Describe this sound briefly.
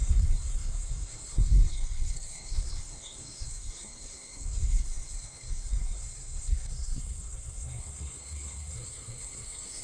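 Outdoor evening ambience: insects trilling steadily in a high-pitched chorus.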